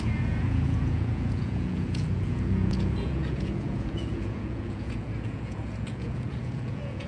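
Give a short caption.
Street ambience.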